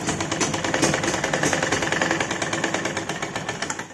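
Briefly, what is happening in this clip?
Sewing machine stitching a seam through cotton blouse fabric.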